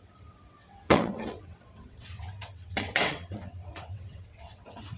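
Metal gas-stove parts being handled on a steel worktable, clanking: one sharp clank about a second in, two close together around three seconds in, and lighter knocks between and after.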